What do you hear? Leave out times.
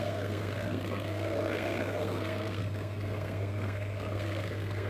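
Nikai electric hand mixer running steadily, its twin beaters whirring through a cream cheese batter in a bowl.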